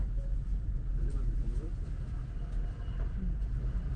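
Road traffic: cars and vans driving past, with a steady low rumble.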